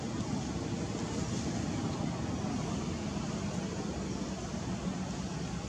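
Steady low rumble of outdoor background noise, with a fainter hiss above it and no distinct events.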